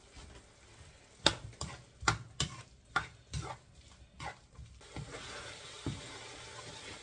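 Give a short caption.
Tomato sauce sizzling in a frying pan while it is stirred with a spatula.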